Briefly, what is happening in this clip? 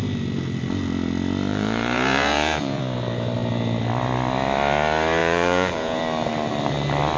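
Daytona 190cc single-cylinder four-stroke pitbike engine heard from on board, running hard. Its pitch rises and falls back again and again as the bike accelerates down short straights and slows for corners.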